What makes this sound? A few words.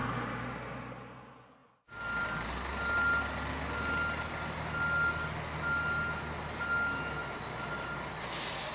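reversing alarm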